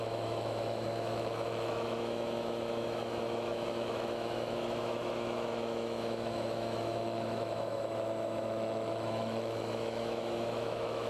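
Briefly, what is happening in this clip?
Electric motor and propeller of a HobbyZone Super Cub RC plane whining steadily in flight, heard from a camera on the plane itself.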